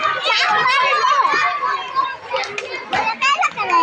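Children playing on swings: several high-pitched children's voices calling and chattering over one another.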